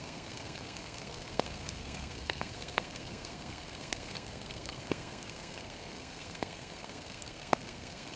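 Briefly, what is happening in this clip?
Steady rain hitting a window.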